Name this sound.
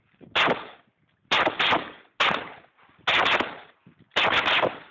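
rifle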